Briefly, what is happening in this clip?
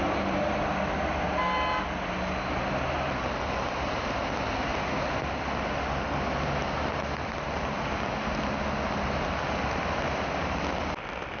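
Heavy rain falling.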